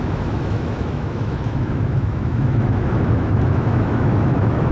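Low rumble of the Starship Super Heavy booster's 33 Raptor engines at ignition and liftoff, growing louder about halfway through.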